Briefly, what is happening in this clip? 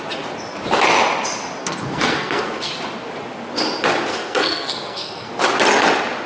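A squash rally in an echoing court.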